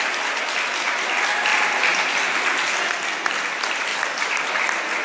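Ringside crowd applauding steadily, with single sharper claps standing out in the second half.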